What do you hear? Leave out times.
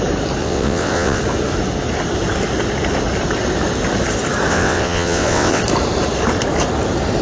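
Steady wind noise rumbling on a chest-mounted phone's microphone, over a flowing river.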